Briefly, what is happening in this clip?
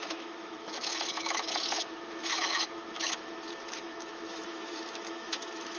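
Sharp clanks of steel strips being handled.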